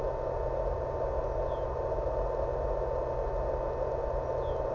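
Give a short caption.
Steady static hiss from an analog FPV video link's audio channel, with a constant mid-pitched tone and a low hum underneath.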